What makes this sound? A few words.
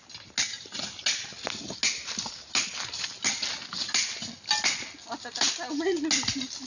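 chopping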